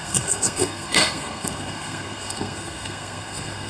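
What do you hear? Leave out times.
Small paring knife cutting the eyes out of a peeled pineapple over a wooden cutting board: quiet cutting and scraping with a few sharp clicks.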